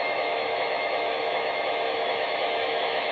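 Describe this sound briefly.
MTH HO-scale model diesel locomotive's onboard sound system playing a steady diesel engine drone, heard before the locomotive comes into view.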